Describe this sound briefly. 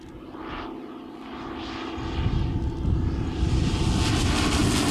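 Engine and propeller of a 1/3-scale radio-controlled Mitsubishi A6M Zero model in flight.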